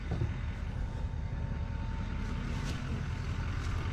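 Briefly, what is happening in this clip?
A truck engine idling steadily.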